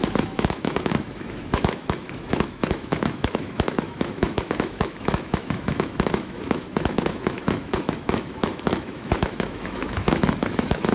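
Fireworks display: aerial shells bursting in a rapid, unbroken barrage of sharp bangs.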